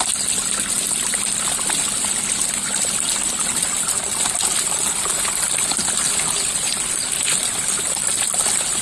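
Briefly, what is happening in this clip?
Water trickling steadily through a bamboo-slat fish trap, with many small irregular ticks and splashes from a heap of small wet fish being handled, under a steady high hiss.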